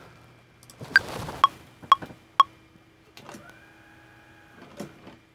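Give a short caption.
Software metronome count-in.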